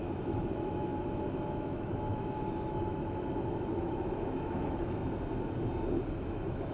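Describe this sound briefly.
Berlin S-Bahn class 481 electric train running at speed, heard from inside the passenger car: a steady rumble of wheels on the track.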